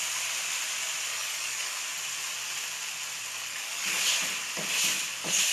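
Drained spaghetti sizzling as it is tipped into a pot of hot olive oil and garlic, a steady hiss that slowly fades. Near the end it is stirred with a fork in the aluminium pot, giving three short, louder bursts of sizzling with light scraping knocks.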